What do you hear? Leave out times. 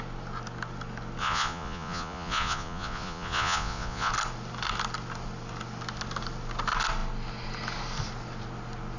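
Fast typing on a Redragon Kumara K552 mechanical keyboard with lubed Outemu Red linear switches.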